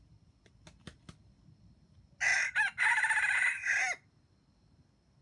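Red junglefowl rooster crowing once, about two seconds in: a short, loud crow of under two seconds. A few faint clicks come a second or so before it.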